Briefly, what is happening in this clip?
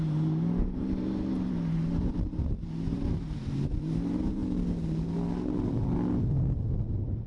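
Lifted pickup truck's engine revving up and down again and again as it drives through deep mud and water, the tyres churning and splashing.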